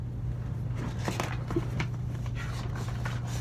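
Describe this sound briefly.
Scissors snipping through two sheets of paper held together, with paper rustling as it is turned: faint, irregular snips and rustles over a steady low hum.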